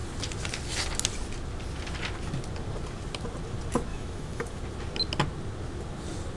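Classroom room noise while students work quietly: a low steady hum with scattered small clicks and rustles, a brief cluster of them a second or two in and a few sharper clicks near the middle.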